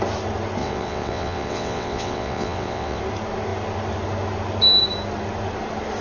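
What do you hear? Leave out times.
A wooden spatula stirring baked beans and onions in tomato sauce in a non-stick frying pan, with soft wet squishing, over the steady hum of an induction cooktop.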